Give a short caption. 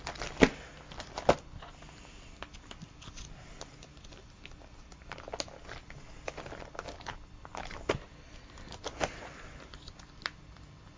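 Scattered rustling and crinkling as Pokémon trading cards and their packaging are handled and sorted.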